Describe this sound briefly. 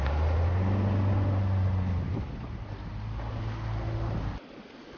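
Mercury FourStroke outboard motor running in forward gear under gentle throttle, with rushing water and wind noise, as the boat is driven up over a small dam.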